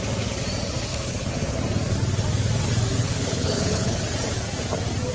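Outdoor background noise: a low engine rumble from passing traffic swells around the middle, under faint distant voices and a few brief high chirps.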